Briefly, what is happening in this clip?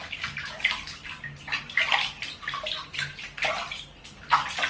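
Water splashing and sloshing in a plastic basin as a wet baby monkey is dunked and scrubbed by hand, in irregular splashes.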